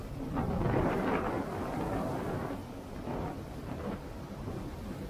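Wind buffeting the microphone over the rumble of a fishing boat running through choppy water under power, its hull slapping and throwing spray.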